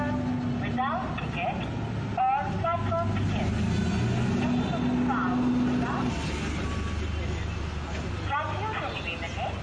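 Diesel engine of a DEMU train running at the platform, a steady low drone throughout, with a crowd of people talking over it.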